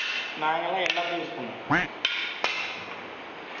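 Pool cue striking the cue ball and billiard balls clacking together: a sharp clack at the start, another about a second in, and two more in quick succession past the middle.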